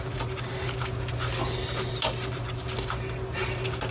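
Small clicks and scrapes of hardware being handled and worked by gloved hands, with one sharper click a little over one and a half seconds in, over a steady low hum.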